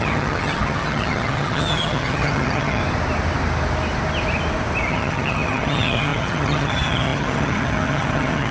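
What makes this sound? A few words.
birds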